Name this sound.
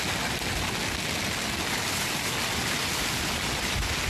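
rain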